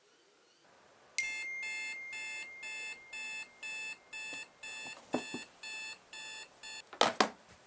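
Bedside alarm beeping in an even repeating pattern, about two beeps a second, for several seconds. It stops with two sharp knocks as a hand reaches for it.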